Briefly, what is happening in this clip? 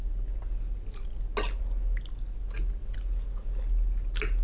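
Close-up sounds of a person chewing and eating fried potatoes, with many short, sharp mouth clicks and smacks scattered through. A fork clinks now and then on a china plate, over a steady low hum.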